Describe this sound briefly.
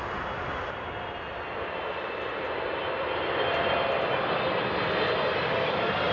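Jet airliner engines.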